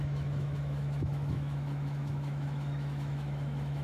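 A steady low hum, with one short thump about a second in.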